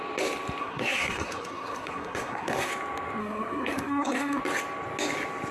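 Metal spoon clinking and scraping against a stainless steel mixing bowl while tossing sliced pork sausage in a wet dressing, in irregular knocks.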